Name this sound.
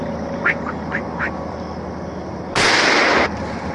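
gunshot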